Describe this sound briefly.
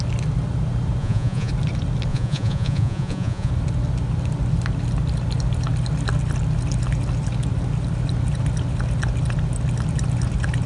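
A domestic cat lapping water from a glass jar, quick irregular wet flicks of the tongue, over a steady low hum.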